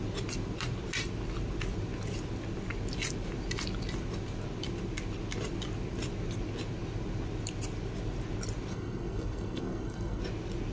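Close-miked chewing of food, with scattered short crisp clicks and mouth sounds over a steady low hum; the sharpest click comes about a second in.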